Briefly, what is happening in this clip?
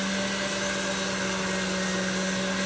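KitchenAid stand mixer's motor driving its pasta roller attachment as a sheet of ravioli dough is fed through.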